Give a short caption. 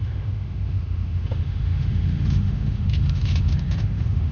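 Paper tape being cut and peeled off the joint of a wooden stingless-bee hive box, heard as several short rips, over a steady low rumble.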